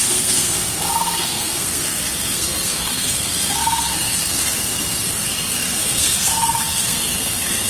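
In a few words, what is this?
bird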